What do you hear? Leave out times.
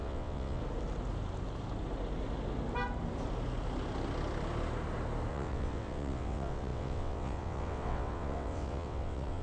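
Honda Click 125 scooter riding in traffic: steady engine and road noise under a heavy rumble of wind on the microphone.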